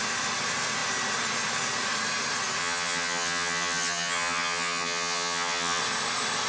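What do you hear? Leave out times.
A metal lathe spinning a hobbed extruder drive gear for a 3D printer while a hand-held rotary tool with a small disc runs against it. Together they make a loud, steady power-tool whine whose pitch wavers slightly.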